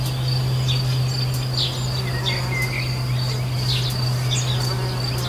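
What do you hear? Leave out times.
A steady, high-pitched pulsing insect trill, with scattered sharp ticks and a few faint short chirps.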